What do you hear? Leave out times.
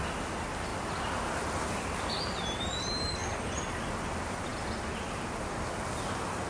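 Outdoor ambience fading in.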